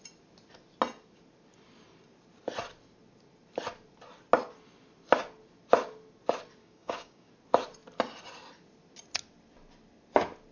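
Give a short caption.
Kitchen knife cutting peeled tomatoes on a wooden chopping board, each cut ending in a sharp knock of the blade on the board.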